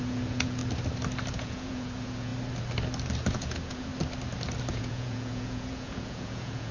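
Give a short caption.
Computer keyboard typing: irregular, scattered keystrokes as a terminal command is typed, over a steady low hum.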